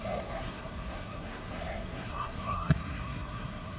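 Open-air football pitch ambience: faint, distant shouts from players and a steady low hum, with one sharp thud of a boot striking the ball for a free kick about three seconds in.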